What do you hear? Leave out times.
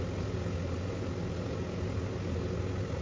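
A steady low machine hum.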